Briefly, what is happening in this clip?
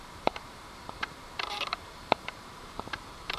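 Camera shutters clicking irregularly from a crowd of trackside photographers.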